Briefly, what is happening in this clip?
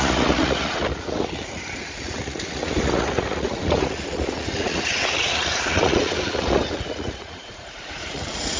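A bus's engine running with a steady low hum.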